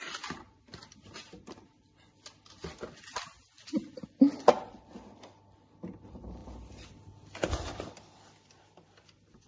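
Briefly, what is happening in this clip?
Scattered light knocks, taps and clatters, with quiet gaps between them, of hands handling a plastic toy barn on a windowsill.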